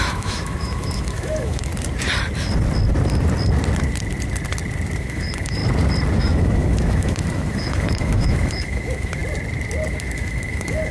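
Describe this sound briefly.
Night ambience of a campfire.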